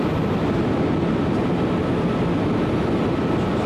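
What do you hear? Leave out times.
Steady cabin noise inside a Boeing 787 airliner in flight: a constant rumble of engines and rushing air, with a faint steady whine above it.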